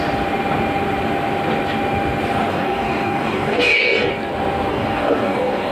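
Screw conveyor running, with a steady mechanical rumble under a constant hum. A brief high-pitched squeal comes about three and a half seconds in.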